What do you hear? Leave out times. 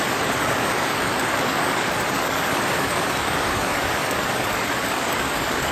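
Heavy, steady rain falling on a fabric awning overhead and the lawn around it, with water pouring off the awning's edge.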